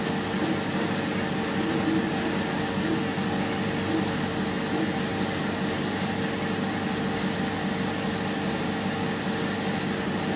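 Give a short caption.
Steady machinery noise of a juice-processing pilot line.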